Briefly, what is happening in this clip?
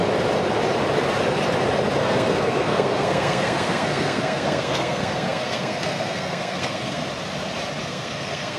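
Narrow-gauge diesel locomotive SLB 73 hauling a passenger train past at close range. The engine's steady running is heard as it approaches.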